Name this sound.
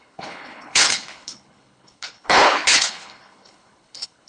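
pistol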